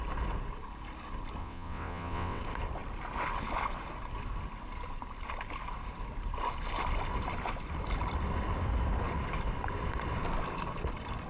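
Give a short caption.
Sea water rushing and splashing against the hull and outrigger floats of a small outrigger fishing boat under way, with wind buffeting the microphone and irregular sharper splashes now and then.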